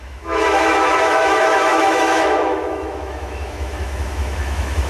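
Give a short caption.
Horn of a Norfolk Southern GE Dash 9-44CW freight locomotive.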